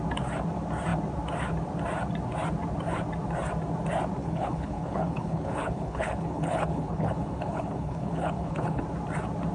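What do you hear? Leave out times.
A blade scraping the ridged green skin off a silk squash (angled luffa).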